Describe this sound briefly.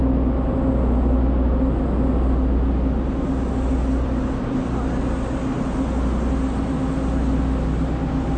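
Diesel railcar idling at the platform, a steady low engine rumble and hum.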